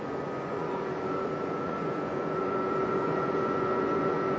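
Machinery running steadily: a constant low hum and a steady higher whine over a rough rumble.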